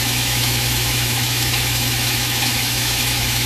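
Steady sizzling of food cooking without oil: nopal cactus paddles roasting on a comal with their juices bubbling, and chicken thighs frying in their own rendered fat in a pan alongside.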